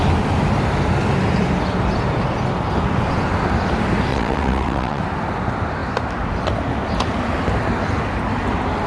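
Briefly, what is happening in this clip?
Traffic on a multi-lane city road: cars and heavy vehicles driving past, with engine hum and tyre noise.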